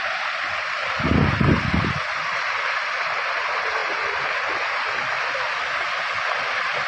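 Artificial rock waterfall pouring steadily into a shallow pool, an even rush of falling water. A brief louder low rumble comes about a second in.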